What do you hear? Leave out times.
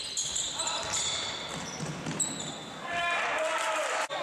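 Indoor basketball game on a wooden court: the ball bouncing and players' and bystanders' voices calling out, echoing in the large hall.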